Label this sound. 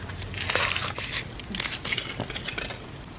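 candy wrapper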